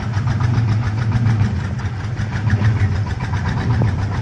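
An engine running steadily at idle, with a low hum and a fast, regular knocking beat.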